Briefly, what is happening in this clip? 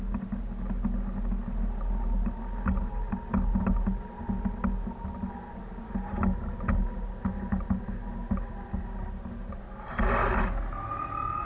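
Wind buffeting a camera rig hung from a kite high aloft.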